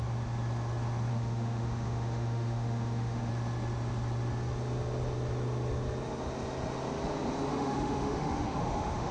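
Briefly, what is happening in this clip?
A rigid inflatable boat's outboard engine running at speed, a loud steady drone. Its pitch shifts a few times.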